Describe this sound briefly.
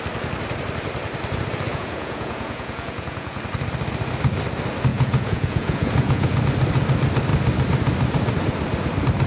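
Many machine guns firing together in long, continuous automatic bursts, a dense unbroken rattle of shots.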